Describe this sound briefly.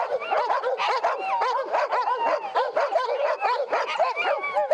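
Many dogs barking at once, a dense overlapping din that goes on without a break.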